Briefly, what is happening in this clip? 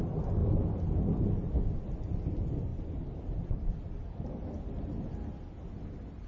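Thunderstorm sound.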